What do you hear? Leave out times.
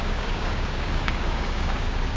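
Steady low rumble of a vehicle driving slowly along a rough forest road, road and wind noise.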